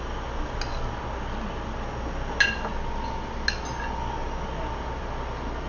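A metal spoon clinking lightly against ceramic dishes while rice and tomato slices are served onto a plate: a handful of short, sharp taps over near-silent room tone.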